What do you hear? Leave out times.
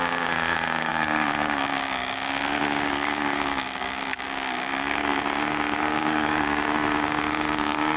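Small pylon-mounted model aircraft engine on an RC motor glider, running steadily at high speed, its pitch wavering a little now and then.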